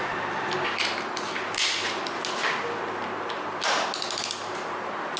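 Socket ratchet wrench clicking in quick runs as it turns a bolt at the motorcycle's steering head, undoing the handlebar riser mountings and top triple tree centre bolt. A single sharp metal clack about one and a half seconds in is the loudest sound.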